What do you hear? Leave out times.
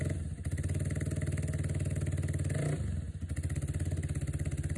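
Hero XPulse 4V's single-cylinder engine running through an aftermarket replica exhaust.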